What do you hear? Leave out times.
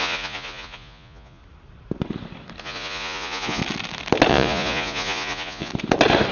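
Brothers Sound Doctrine 32-shot 500 g firework cake firing.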